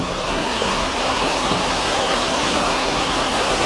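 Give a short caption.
Ship's wake churning behind the stern, a steady rushing hiss of foaming water, with wind buffeting the microphone.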